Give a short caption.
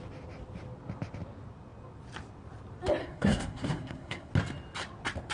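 A basketball knocking on a concrete driveway and the hoop: a handful of separate sharp knocks.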